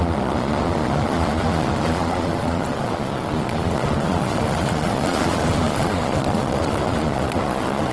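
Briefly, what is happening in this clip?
Steady wind noise on the microphone over the wash of sea waves, with no ship's engine tone standing out.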